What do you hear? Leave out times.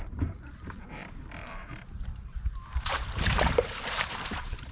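Fishing kayak moving on the water.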